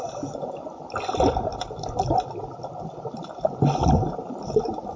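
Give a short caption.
A scuba diver breathing through a regulator, heard underwater.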